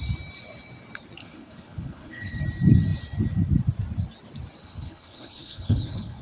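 Outdoor ambience of birds chirping and calling, with a couple of short high whistled notes, over irregular low rumbles that swell strongest about halfway through.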